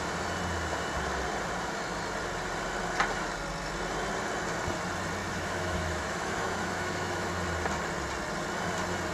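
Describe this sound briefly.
JCB 4DX backhoe loader's diesel engine running steadily and working up and down under load as the backhoe arm digs and swings, with a faint wavering whine. A few sharp knocks come from the bucket and arm.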